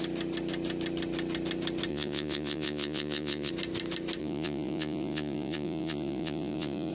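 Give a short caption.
A 7.5 hp water pump running steadily with a constant hum, pushing water to a rain gun impact sprinkler, with the hiss of the spraying jet and a fast, regular ticking over it.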